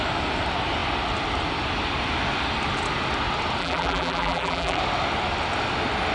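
Airbus A350-900's Rolls-Royce Trent XWB turbofan engines running at low taxi thrust, a steady rushing hiss, as the airliner taxis and turns onto the runway for take-off.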